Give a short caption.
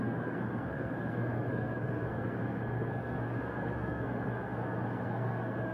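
Steady low rumble and hiss of a Boeing 767 airliner's jet engines on short final approach, at an even level with a constant low hum.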